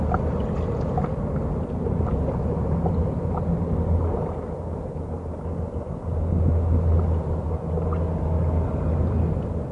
Henley Marine Dr, Rodd Point NSW, Australia - Rodd Point
Waves lapping and traffic in the background
25 September 2017, 12:00